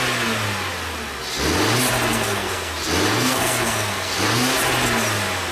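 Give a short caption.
2014 Mercedes-Benz CLA 250's turbocharged 2.0-litre four-cylinder engine, with its factory Mercedes diverter valve, revved repeatedly in quick blips, the engine note rising and falling each time. Faint high whistles fall away after some of the revs.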